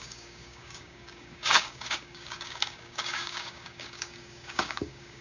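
Cardboard fry box and paper food packaging handled while eating: scattered short crinkles and clicks, the loudest a brief rustle about one and a half seconds in and a pair of clicks near the end, over a faint steady hum.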